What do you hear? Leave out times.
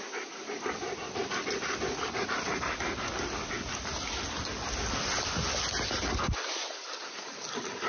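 A dog panting, with rustling through tall grass and footsteps.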